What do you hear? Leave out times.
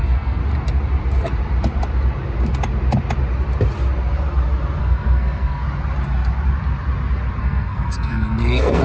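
Handling noise from a 2021 Ford Bronco Sport's interior: a hand rubbing and tapping the plastic cargo-area and door trim and shifting the rubber mats. Scattered sharp knocks and clicks sound over a steady low rumble.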